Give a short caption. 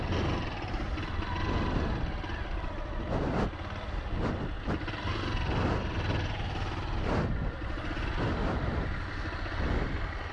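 Small motorcycle engine running at low speed as the bike rides over sand, under heavy wind noise on the microphone.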